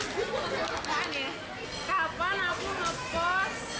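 Speech: people chatting at a table, with more voices from the room behind.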